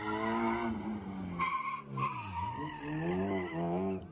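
Race car engine at high revs, its pitch falling as the car slows about a second in, then climbing again through the revs before dropping away near the end, with tyres squealing briefly about two seconds in.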